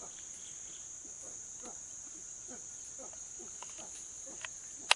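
Steady high-pitched drone of forest insects, with faint scattered rustles and crackles. A sharp click about five seconds in is the loudest sound, with a smaller one just before it.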